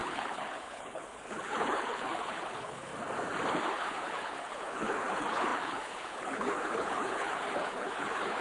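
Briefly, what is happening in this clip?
Rushing noise of river water and wind, rising and falling in uneven surges, with no clear engine note.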